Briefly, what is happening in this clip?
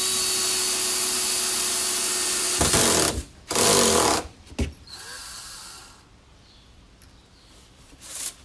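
Cordless drill driving screws into deck boards.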